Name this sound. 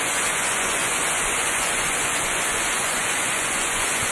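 rain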